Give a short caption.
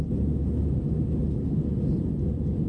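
Steady low rumble of an Airbus A320-family airliner's jet engines and airflow, heard inside the passenger cabin in flight.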